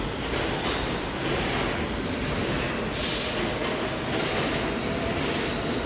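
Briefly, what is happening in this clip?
New York City Subway R160 train pulling out of a station and speeding past: a steady rumble of steel wheels on rail, full of rapid clicks over the rail joints, growing louder.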